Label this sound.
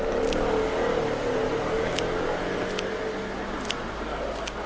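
vehicle engine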